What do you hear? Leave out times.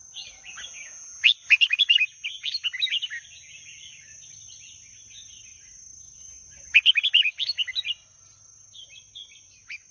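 Red-whiskered bulbul singing.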